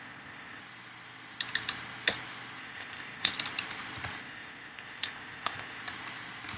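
Computer keyboard keystrokes: faint, intermittent typing in short clusters of a few keys, as text is deleted and retyped in a terminal editor.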